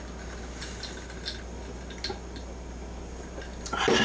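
Tableware clinking: a few light taps of utensils against dishes, then one louder clatter about three and a half seconds in.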